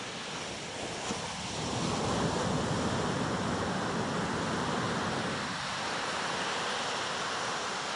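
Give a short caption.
Atlantic surf breaking and washing up the beach.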